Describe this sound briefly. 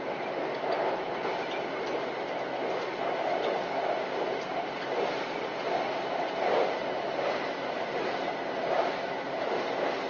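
JR Shikoku 2000-series diesel tilting express running at speed, heard from the driving cab: a steady running rumble of wheels on rail with engine drone, with faint, irregular clicks of rail clatter.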